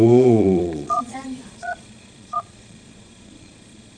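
Smartphone keypad dialing tones: three short two-note beeps about three quarters of a second apart, keying the digits 1-3-1 for the weather forecast line.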